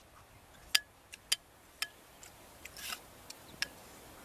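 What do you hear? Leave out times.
A metal spoon clinking and scraping against a bowl of soup.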